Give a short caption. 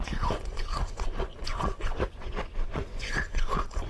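Close-miked crunching and chewing of ice dusted with matcha powder: a dense run of crisp, crackling crunches as the ice breaks between the teeth.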